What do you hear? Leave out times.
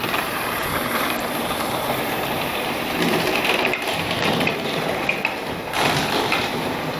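Model railway locomotive running on its track: a small electric motor whirring with the wheels rattling over the rails.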